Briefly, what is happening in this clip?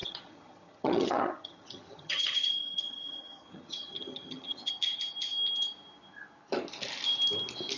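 Cardboard box flaps rustling as the carton is opened.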